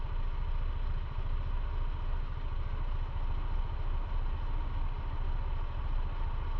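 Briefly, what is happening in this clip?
Motorcycle engine running steadily at an even pitch.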